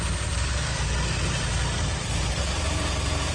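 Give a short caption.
DeLorean DMC-12's PRV V6 idling steadily, warmed up and running in closed loop while its fuel-air mixture is being adjusted.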